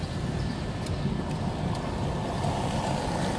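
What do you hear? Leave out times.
Steady engine and tyre rumble of a car driving on a city street, heard from inside its cabin.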